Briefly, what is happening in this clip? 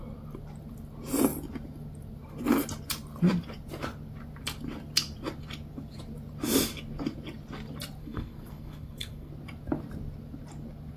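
A person chewing braised kimchi close to the microphone, in scattered short bursts with small clicks between them.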